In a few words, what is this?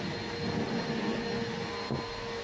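room hum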